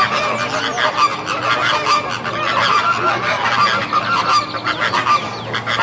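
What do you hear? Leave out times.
A flock of flamingos honking, many goose-like calls overlapping.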